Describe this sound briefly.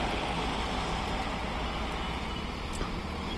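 Triumph Daytona 675R's three-cylinder engine with an Arrow exhaust idling steadily, with road traffic noise around it.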